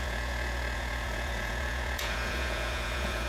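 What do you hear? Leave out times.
KitchenAid Classic stand mixer running, its motor humming steadily as the flat beater churns gingerbread cake batter in a steel bowl.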